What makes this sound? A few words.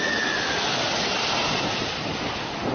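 jet engine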